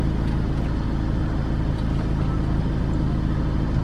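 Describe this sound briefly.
A motor vehicle's engine idling.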